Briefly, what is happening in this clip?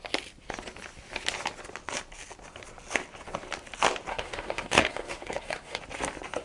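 A large kraft-paper envelope being handled and its paper contents slid out.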